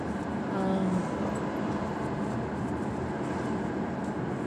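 Steady road and engine noise inside a moving car's cabin: an even rumble of tyres and motor at cruising speed.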